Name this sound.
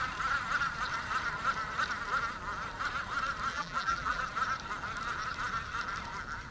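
frog chorus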